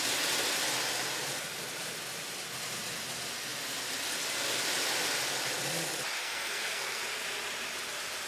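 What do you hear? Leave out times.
HO-scale slot car trucks pulling long trailer trains around a plastic slot track: the whir of their small motors and wheels running in the slots.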